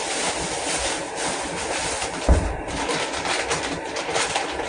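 Plastic bag crinkling and rustling as it is handled and opened, many small crackles, with one dull thump about two and a half seconds in.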